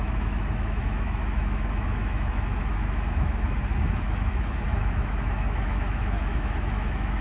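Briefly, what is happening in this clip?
Heavy diesel engine running steadily, a constant low rumble with a faint steady hum.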